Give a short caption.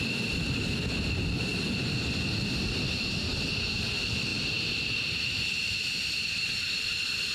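F-15E Strike Eagle's twin jet engines running steadily at idle: a high whine of steady tones over a hiss.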